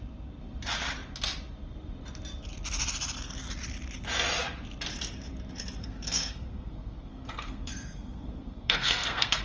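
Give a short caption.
Small chrome-nickel stainless steel combustion-chamber parts handled on a perforated steel welding table.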